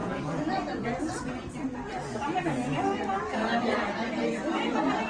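Several people talking at once: continuous overlapping chatter.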